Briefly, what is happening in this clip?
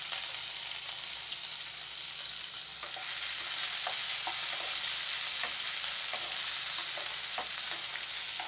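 Freshly added chopped onions sizzling in hot oil in a nonstick pan, stirred and scraped with a slotted spatula that gives scattered light clicks against the pan.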